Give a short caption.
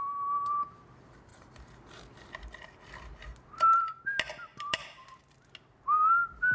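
A person whistling a wavering tune in short phrases with pauses, over sharp clicks of a chef's knife striking the cutting board as raw chicken breast is sliced into strips.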